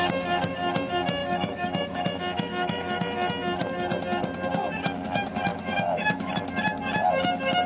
Street band, los monkys, playing on the Maggiore square in Bologna
Bologna, Italy, 15 October 2007